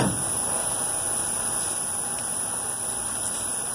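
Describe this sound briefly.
Handling noises as a rabbit carcass is worked by hand on a plastic pickup bed liner: a few scattered dull knocks and bumps.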